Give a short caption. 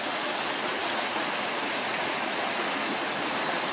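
Fast water rushing steadily down a smooth rock chute of a waterfall, churning and splashing around a person lying in the current.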